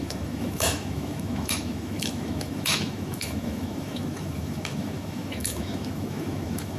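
A person eating rice and stew from a metal spoon: quiet chewing, with about six sharp clicks of the spoon, the loudest about half a second in and just after two and a half seconds in.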